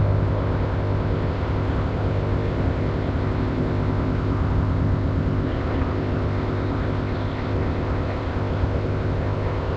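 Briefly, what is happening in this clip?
Yamaha Mio scooter's single-cylinder four-stroke engine running steadily under way, a low hum over even road noise.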